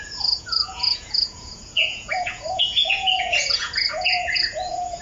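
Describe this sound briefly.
Birds calling over chirping insects: a regular pulsing chirp high up, two runs of short repeated lower whistled notes, and scattered higher bird chirps.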